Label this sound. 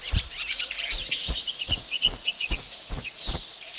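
house martin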